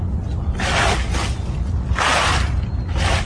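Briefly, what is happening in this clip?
Woven bamboo winnowing basket scraping and scooping through dried acorns on a mat.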